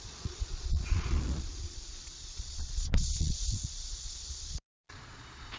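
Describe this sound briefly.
Steady high hiss of insects in the surrounding trees.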